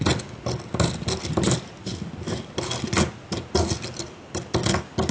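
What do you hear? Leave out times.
UK 50p coins clinking against one another and the tabletop as they are picked up and set down one by one, in many short, sharp, ringing clicks.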